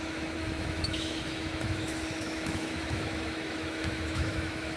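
Indoor basketball court sounds: a ball being dribbled and scattered short squeaks and knocks from play on the hardwood floor, over a steady mechanical hum.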